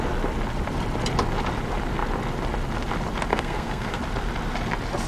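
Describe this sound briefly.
Steady rushing background noise, with a few faint scattered clicks and ticks.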